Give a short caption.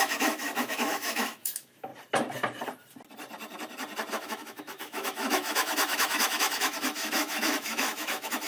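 Fine-toothed hand saw cutting through softwood boards in quick back-and-forth strokes, with three short breaks in the sawing.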